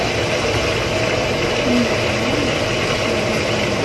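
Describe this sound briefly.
Samsung Wobble WA65H4200SW 6.5 kg top-load washing machine running its cycle with a steady, even noise and no knocking.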